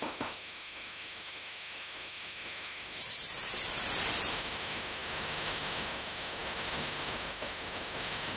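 Chicken, vegetables and corn sizzling in an oiled frying pan while being stirred and tossed with a wooden spoon; a steady hiss that gets louder and fuller from about three and a half seconds in and eases briefly near the end.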